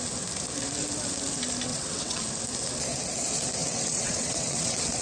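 Pork sizzling on a Korean barbecue grill: a steady hiss of meat frying in its fat.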